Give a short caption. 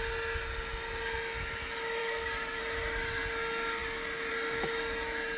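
Handheld car vacuum cleaner running, a steady high-pitched motor whine with a rush of air as its nozzle is worked over a car's dashboard and air vents.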